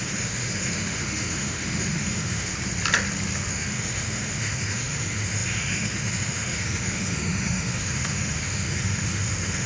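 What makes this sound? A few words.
room noise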